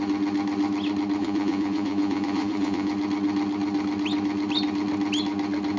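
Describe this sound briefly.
A steady motor-like hum with one constant low pitch runs throughout. Over it come brief, high peeps from ducklings, a dozen or so scattered singly and in short runs of two or three.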